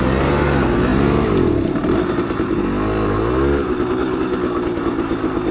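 Simson moped's two-stroke engine revving up and down several times, then running at a steady speed from about four seconds in.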